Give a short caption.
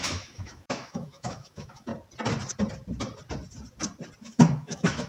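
A person breathing hard in short puffs.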